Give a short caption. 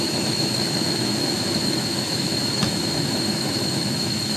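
Firebox canister gas burner with titanium flame diffuser being lit.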